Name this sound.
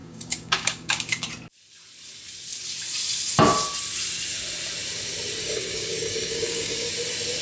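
faucet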